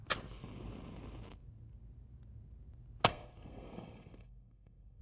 Sound effects > Objects / House appliances
lighting matchstick
Lighting two matchsticks individually. Recorded with Zoom H2.
fire, matchstick